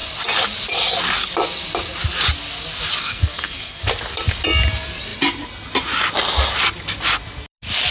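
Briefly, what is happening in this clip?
Bottle gourd being sliced on a boti, the curved floor-mounted blade, in a series of crisp separate cuts.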